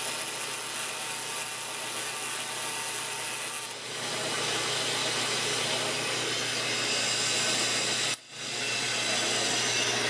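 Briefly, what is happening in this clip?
Atlas 10-450 tool post grinder's motor running at high speed, its small mounted wheel grinding the inside of a 5C collet adapter while the Grizzly G0709 lathe turns the part. The sound is a steady mechanical whine with a hiss.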